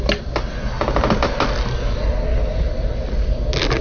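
A few small clicks and knocks of handling, then a mouthful of coffee spat out onto a paper journal page in a short spray near the end.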